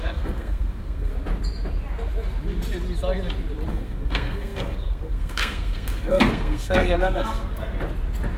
Münzfernsprecher Maybachufer 13 - maybachufer, marktaufbau
09.09.2008 8:40
am münzfernsprecher, marktaufbau
Berlin, Germany, 9 September 2008